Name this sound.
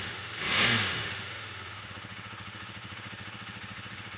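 motorcycle engine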